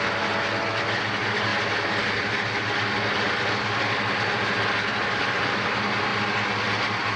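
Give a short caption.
Steady road and wind noise inside a moving car, with the low, even drone of Southern Pacific diesel freight locomotives running alongside.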